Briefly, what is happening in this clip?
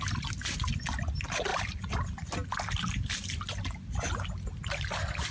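Shallow muddy water sloshing and splashing in short, irregular strokes as a pipe is poked and stirred through the puddle.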